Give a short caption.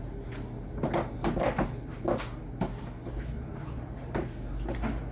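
Hollow knocks and bumps on a red plastic toddler slide as a small child climbs onto it and settles at the top.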